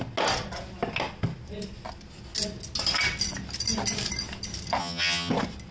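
Bangles clinking and knocking against a plate as hands sprinkle flour and press a stack of rolled dough sheets, with several sharp separate clicks and short jingles.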